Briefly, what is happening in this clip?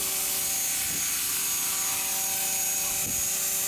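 Radio-controlled model helicopter hovering low, its rotor blades and motor giving a steady whine over the whoosh of the blades, the pitch shifting slightly as it moves.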